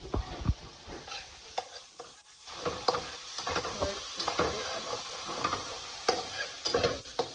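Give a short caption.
Slotted metal spatula scraping and knocking against a metal pan in repeated strokes as diced chicken, onion and tomato are stirred, with a steady sizzle of the food frying underneath.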